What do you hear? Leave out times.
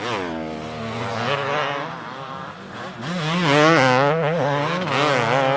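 Several two-stroke motocross bikes racing, their engines revving up and dropping off again and again as the riders work the throttle through the turns.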